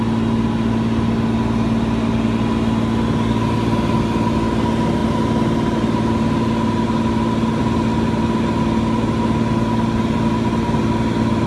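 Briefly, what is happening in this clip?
Small propeller airplane's engine droning steadily in cruise, heard from inside the cabin as a constant low hum with a fainter higher tone above it.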